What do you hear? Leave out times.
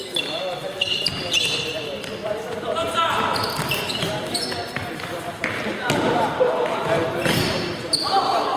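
Futsal match in a sports hall: players shouting to each other, echoing off the hall's walls, with the thuds of the ball being kicked and bouncing on the wooden floor.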